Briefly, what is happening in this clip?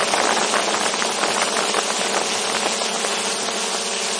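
DJI Mavic 2 Zoom quadcopter's motors and propellers heard from just beneath it: a loud steady hum under a rushing hiss.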